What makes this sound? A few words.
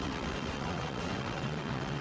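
background noise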